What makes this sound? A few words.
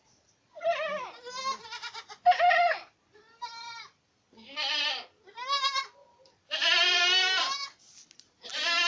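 goat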